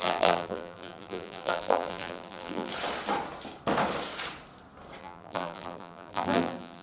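Foil-wrapped Panini Mosaic soccer card packs crinkling and rustling as they are tipped out of a cardboard hobby box and stacked on a table, in a string of irregular handling noises.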